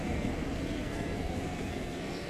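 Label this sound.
train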